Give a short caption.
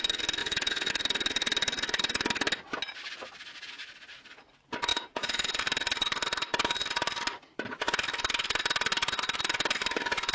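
A slapper file striking a steel fender in sped-up footage. The slaps run together into a fast metallic clatter with a ringing tone from the sheet metal. It comes in about five runs broken by short pauses.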